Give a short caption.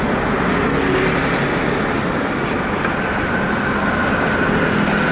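Steady road traffic noise, an even rumble of passing vehicles.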